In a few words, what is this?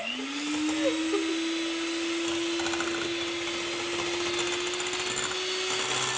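hand mixer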